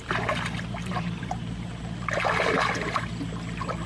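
Water splashing and sloshing as hands grope through shallow muddy water to catch fish, in uneven bursts, loudest a little past the middle.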